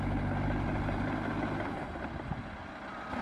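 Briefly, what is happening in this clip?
Caterpillar D3K2 crawler dozer's diesel engine running steadily as it pushes dirt.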